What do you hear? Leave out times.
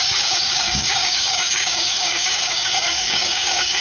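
Clockwork motor of a small plastic wind-up walking toy running: a steady, fast whirring buzz of spinning gears as the toy walks.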